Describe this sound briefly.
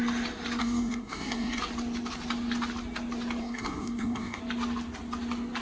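Handling noise from a phone carried by someone walking: irregular small clicks and rustles.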